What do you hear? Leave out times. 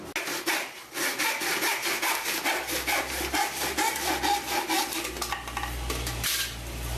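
Wooden boards being handled and knocked about.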